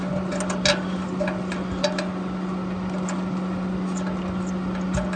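Light clicks and short scrapes of a stack flue sensor being turned by hand in its threaded port on a pool heater's exhaust, over a steady low hum.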